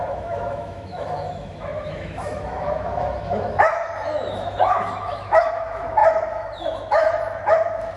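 Belgian Malinois whining and yipping, then barking about six times at a little over one bark a second through the second half, at a ball held up by its handler.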